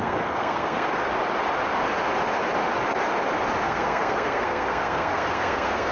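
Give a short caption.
Surf breaking on a sandy beach: a steady wash of waves.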